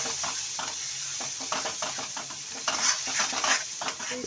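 A metal spoon stirring and scraping a thick spinach-and-tomato purée around a stainless steel kadhai, over a steady sizzle of the purée frying in hot oil and spices. The scraping strokes get louder and quicker about three seconds in.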